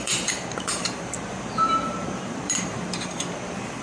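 Kitchen bowls and utensils clinking and knocking. A quick run of sharp clicks comes in the first second, a brief ring about two seconds in, and a few more clicks near three seconds.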